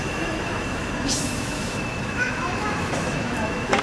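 Three-cylinder steam pumping engine running smoothly and steadily, with a brief hiss about a second in.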